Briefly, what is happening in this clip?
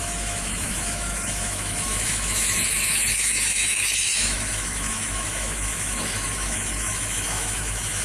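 Crawler crane running steadily, with two loud hissing bursts from its machinery.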